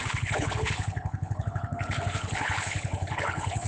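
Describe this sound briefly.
Hooked patin (pangasius catfish) thrashing and splashing at the pond surface in bursts, over the steady throb of a small engine running throughout.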